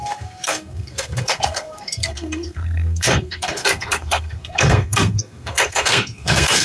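Irregular knocks, clicks and rustles of people walking along a narrow passage between timber and sheet-metal walls, brushing past hanging plastic sheeting. The loudest knocks come in clusters in the second half.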